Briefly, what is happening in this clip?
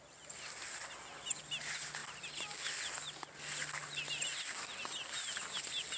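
A flock of young Leghorn chickens cheeping.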